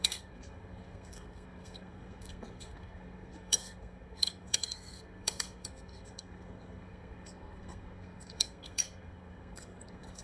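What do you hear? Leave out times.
Cutlery and dishes clinking in sharp, scattered taps during a meal.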